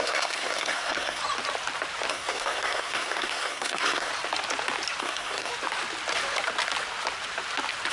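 Footsteps going down wooden boardwalk stairs: many small, irregular clicks and ticks over a faint steady hiss.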